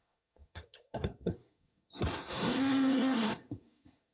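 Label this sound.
cordless drill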